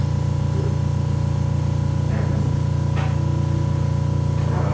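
A steady low hum with fainter steady tones above it, unbroken throughout, with a few soft clicks about two and three seconds in.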